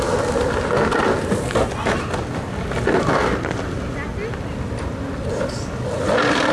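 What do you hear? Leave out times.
Wheels of a Hamboard fish, a giant surf-style skateboard, rolling steadily on pavement, with several sharp knocks and scuffs.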